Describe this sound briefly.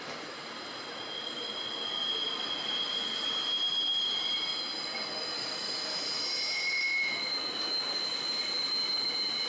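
Freight train wagons rolling past, their steel wheels squealing. Several high, shrill squeal tones come and go over a steady rumble of the wheels on the rails.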